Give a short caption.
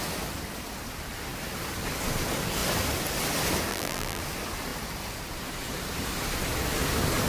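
Ocean surf.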